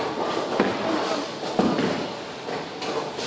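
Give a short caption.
Bowling ball rolling down the lane after release.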